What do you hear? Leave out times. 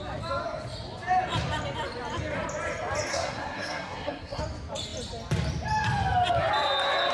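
A volleyball rally in an echoing school gym: the ball is struck with sharp slaps amid players' calls and shouts.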